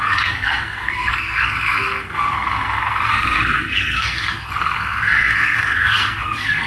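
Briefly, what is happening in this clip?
Caged finches singing and chirping, a continuous twittering warble with a few sharp clicks.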